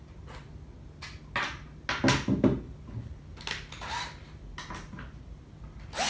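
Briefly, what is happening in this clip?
Cordless drill run in a string of short trigger pulls, each a brief spin-up and wind-down.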